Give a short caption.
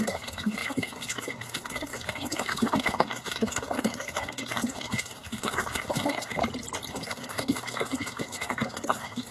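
Steady splashing and trickling of water from a small floating solar fountain spraying into a garden basin, mixed with rain dripping.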